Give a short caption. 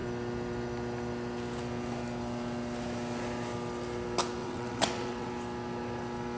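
Cracker sheeter's electric motors and drives running with a steady hum made of several even tones.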